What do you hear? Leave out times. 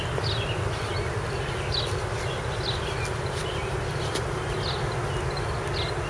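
Trackside ambience.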